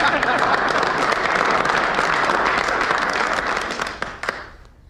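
A group of men applauding, a dense clatter of clapping that dies away about four and a half seconds in.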